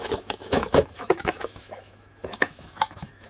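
Cardboard box and crumpled packing paper being handled: rustling and scraping with a run of sharp taps and knocks, the loudest about half a second in.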